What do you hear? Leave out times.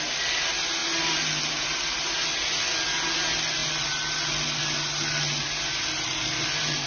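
Corded electric angle grinder starting up and running steadily as it sands and smooths the surface of rough wooden pallet planks, the tone wavering slightly as the disc is pressed and moved over the wood.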